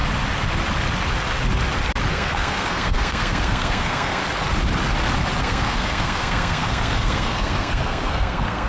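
Steady rush of splashing water from an outdoor fountain's jets and the surf beyond, with wind buffeting the microphone.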